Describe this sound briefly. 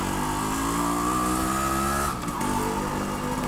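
Restored Yamaha RX100's two-stroke single-cylinder engine pulling under acceleration.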